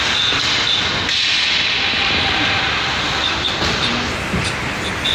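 Ice hockey play: skates scraping and carving on the ice with sticks clacking, and a sharp knock about a second in, with faint voices in the rink.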